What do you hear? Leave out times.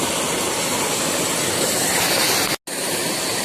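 Steady hiss of running water.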